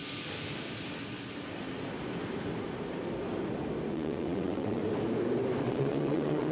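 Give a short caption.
Moscow metro 81-717.5/714.5 train pulling out of the station.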